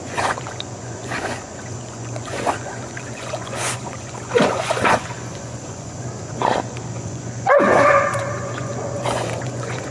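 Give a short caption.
A dog barking in short, sudden calls.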